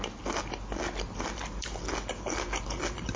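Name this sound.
chewing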